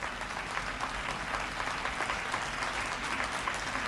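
Audience applauding steadily, faint and even, with no single clap standing out.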